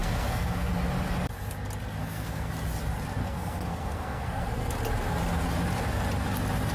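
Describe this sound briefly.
Hyundai Porter II light truck driving slowly along a narrow paved forest road: the diesel engine runs with tyre and road noise, its pitch rising and falling with the throttle. There are a few brief knocks along the way.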